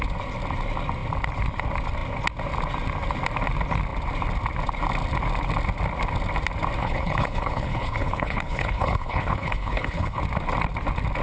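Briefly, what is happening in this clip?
Off-road vehicle driving along a sandy dirt trail: its engine and drivetrain run steadily under a rush of wind and road noise. Scattered sharp knocks come from bumps in the trail.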